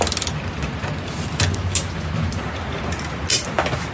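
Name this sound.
ratchet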